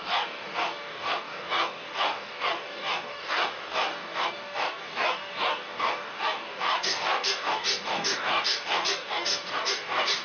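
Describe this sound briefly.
Sound decoder in an OO gauge model steam locomotive playing steady exhaust chuffs through its small speaker as the engine hauls a goods train.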